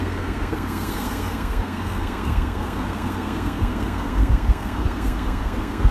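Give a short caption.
Steady low background rumble with irregular low thumps.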